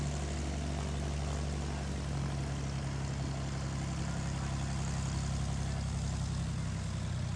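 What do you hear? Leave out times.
Single-engine Cessna light airplane's piston engine and propeller running at low taxi power close by, a steady low drone.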